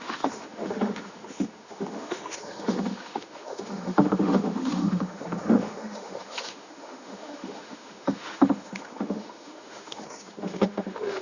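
A paddle knocking and splashing beside a small boat while a nylon floating gill net is paid out over the side, making irregular knocks and bursts of splashing and rustling.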